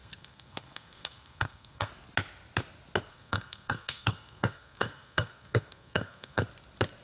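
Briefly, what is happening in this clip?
Hatchet chopping into a wooden branch laid on a fallen log.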